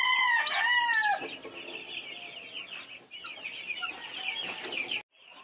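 Young chicks peeping. In the first second and a half there are several loud, arching peeps, from a chick held in the hand for eye-drop vaccination. After that comes the soft, rapid cheeping of many chicks, which drops out briefly near the end.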